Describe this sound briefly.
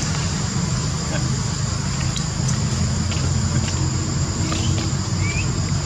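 Insects droning steadily at a high pitch over a low steady hum.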